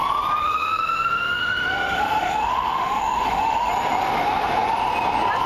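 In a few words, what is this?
ambulance siren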